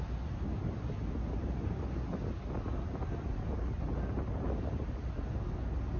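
Wind buffeting the microphone over the steady low rumble of a car ferry's engines as the ship pulls away from its berth.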